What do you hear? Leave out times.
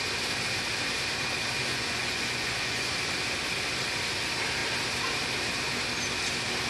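Automated wheel-rim washing machine running: a steady, loud hiss with a constant high whine, and a few faint clicks.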